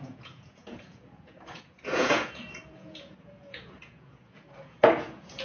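Eating sounds at a table: fingers mixing and squishing rice with curry on steel plates, with small clicks of steel dishware. Two louder noisy bursts stand out, one about two seconds in and a sharper, louder one about five seconds in.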